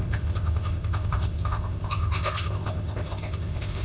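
Steady low electrical hum, with a woman's faint breathy laughing over it.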